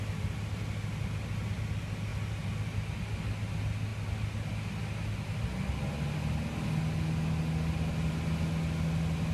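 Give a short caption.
Piper PA-28's piston engine and propeller droning steadily, heard inside the cabin in flight.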